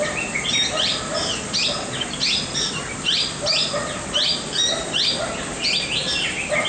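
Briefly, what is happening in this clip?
Many birds calling at once: a dense, continuous run of short, high chirps and calls, with lower calls underneath.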